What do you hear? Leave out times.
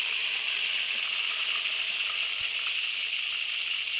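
Slices of wet, garlic-and-salt-seasoned tempe sizzling steadily in hot frying oil.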